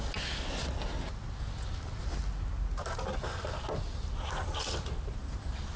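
Wooden poles being handled on a log frame: a few scattered knocks and scraping rustles of wood against wood, over a steady low rumble.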